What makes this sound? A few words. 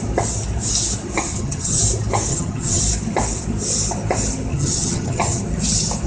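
air pump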